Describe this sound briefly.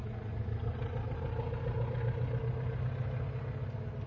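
SM42 diesel locomotive engine running hard under load as the train pulls away, a deep steady engine note.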